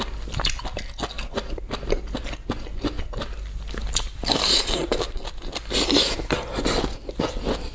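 Chewing and biting of bamboo shoots: a continuous run of short crunching clicks, with louder crunches about four and a half seconds in and again about a second and a half later.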